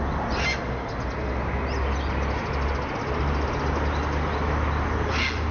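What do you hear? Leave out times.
Grey heron giving harsh, croaking "gyaa" calls over a steady background rumble and hiss.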